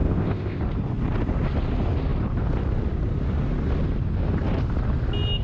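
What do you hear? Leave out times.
Motorcycle riding at road speed: steady low engine and road rumble with wind buffeting the microphone.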